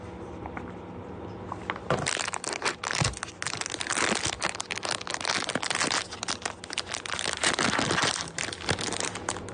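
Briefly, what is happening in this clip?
Thin clear plastic wrapper of an individually packed snack cake (baumkuchen) being crinkled and torn open by hand, in repeated bursts with short pauses.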